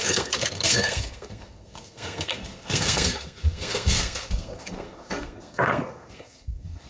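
Irregular rustling and handling knocks as a bowl of dry cereal is carried, with a sharper knock about five and a half seconds in as the cereal bowl is set down on the countertop.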